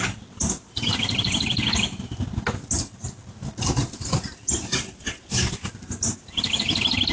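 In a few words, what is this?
bird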